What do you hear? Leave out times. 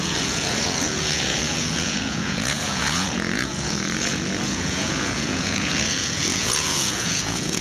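Motocross motorcycles racing on a dirt track, their engines revving continuously, the pitch rising and falling as the bikes accelerate and pass.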